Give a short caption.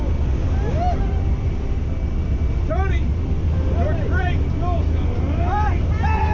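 Loud, steady rumble of a jump plane's engine and the wind in the cabin, with the door open at altitude. Indistinct voices call out in short bursts over the noise.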